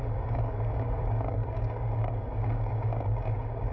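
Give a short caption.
Steady riding noise of a bicycle on wet pavement, picked up by a handlebar-mounted GoPro: wind on the microphone and tyre hiss, with small rattles and clicks from the bike over the road.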